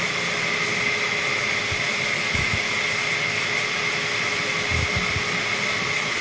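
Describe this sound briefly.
Steady whirring hum and hiss of a ventilation fan running in a paint shop, with a constant high whine over it. A few faint soft thumps come and go.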